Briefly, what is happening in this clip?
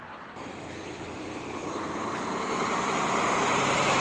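Street traffic: several vehicles driving past close by, one after another, each swelling and fading.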